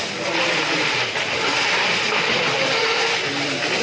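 Steady rustling and jingling of heaps of coins and banknotes being sorted by hand, with faint voices murmuring in the background.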